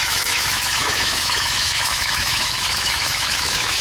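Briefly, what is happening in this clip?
Steady background hiss with faint scattered ticks and a low rumble underneath, with no speech.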